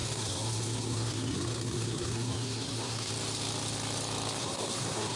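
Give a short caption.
Hansa wood chipper running steadily while half-dead tree branches are fed through and chipped. Its steady drone wavers briefly a couple of times.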